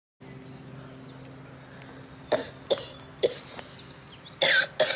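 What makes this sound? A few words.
cough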